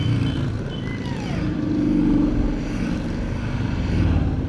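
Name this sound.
motorcycle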